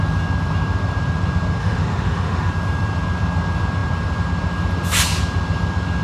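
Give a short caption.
Amtrak diesel locomotive running with a steady low engine rumble.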